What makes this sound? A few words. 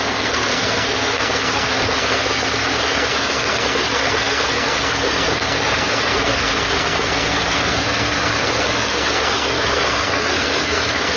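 waterfall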